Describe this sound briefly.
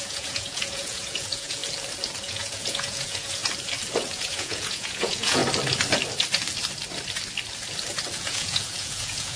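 Hot oil sizzling and crackling steadily under a flat shredded-vegetable patty frying in a non-stick pan.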